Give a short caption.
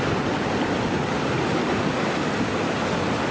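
Steady rush of churning whitewater pouring through an artificial canoe slalom channel.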